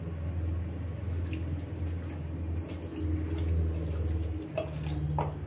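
Raw chicken pieces being mixed by hand with turmeric and salt in a stainless steel bowl: wet squelching over a low rumble, with a few light clicks against the steel near the end.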